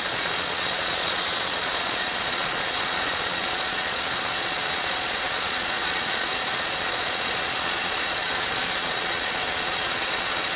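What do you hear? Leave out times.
Evolution chop saw's motor running steadily under load while its stainless steel cold-cut blade slowly cuts through a solid 2-inch square bar of 18/8 stainless steel: a steady whine over a high hiss.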